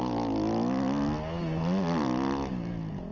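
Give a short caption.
Kawasaki KX 250F dirt bike's single-cylinder four-stroke engine revving up and dropping back again and again as it is ridden hard round a motocross track, the pitch climbing through each gear and falling off between.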